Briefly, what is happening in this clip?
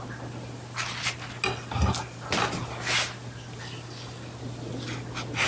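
Chef's knife cutting a raw albacore tuna loin on a bamboo cutting board: a few faint scrapes and taps of the blade against the board.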